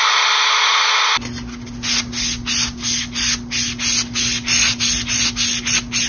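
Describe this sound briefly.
Airbrush spraying paint in a spray booth: a steady, even hiss of air for most of the stretch.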